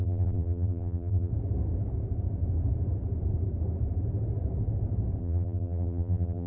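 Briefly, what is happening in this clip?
Concrete mixer truck's diesel engine running with a loud, steady low rumble and a faint hum above it.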